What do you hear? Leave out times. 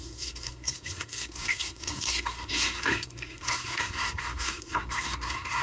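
Long kitchen knife slicing through a raw beef strip loin with its fat cap: soft, repeated rasping strokes of the blade through fat and meat.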